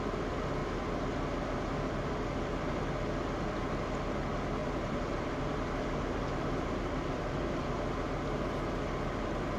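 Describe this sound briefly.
Two bathroom fan heaters running together, mixed with rain: a steady rush of fan noise with a low motor hum.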